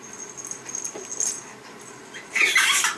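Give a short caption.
A baby's short, high-pitched happy squeals.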